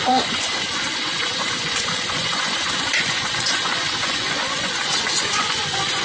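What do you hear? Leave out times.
Metal spoon stirring a pot of pork afritada stew simmering in tomato sauce, giving a few sharp clinks against the metal pot.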